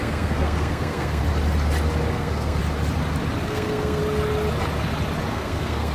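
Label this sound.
engine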